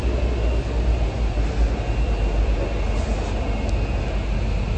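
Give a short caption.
Steady running noise of an MTR C-train metro car heard from inside the carriage: a deep, even rumble of wheels on rail.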